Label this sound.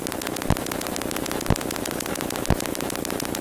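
electrical interference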